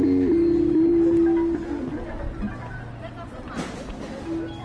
Friedensplatz, Bonn, Deutschland - Erwin Staches Klangstäbe-Installation /
Bonn, Germany, 21 June 2014